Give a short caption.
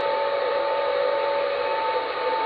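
CB radio set to channel 38 (27.385 MHz, lower sideband) receiving steady static hiss with no voice, and thin whistling tones that drift in and fade out again.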